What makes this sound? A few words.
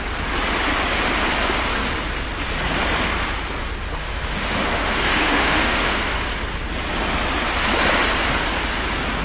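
sea waves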